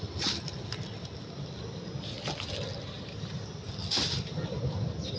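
Three sharp crackles of dry leaf litter, about half a second in, about two and a half seconds in and loudest near the end, with a few fainter ticks, as monkeys shift and groom on the leaves, over a steady low outdoor rumble.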